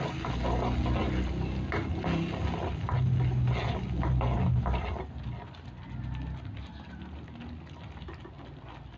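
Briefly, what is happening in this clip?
A metal spatula stirs and scrapes a chili spice paste frying in oil in a wok.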